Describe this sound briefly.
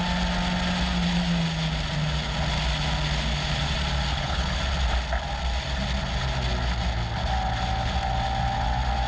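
Caterham Seven's 2.3-litre Ford Duratec four-cylinder engine at racing pace.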